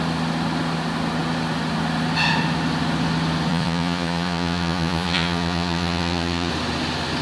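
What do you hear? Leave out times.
Machinery running with a steady low hum.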